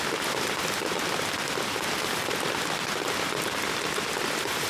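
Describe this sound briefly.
Steady rain falling on forest leaves, a constant hiss full of many small, close drop hits.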